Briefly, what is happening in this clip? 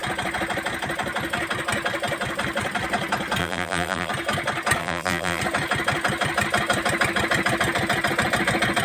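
Small engine of a motorized outrigger boat (bangka) running steadily, a fast, even putter heard up close from on board.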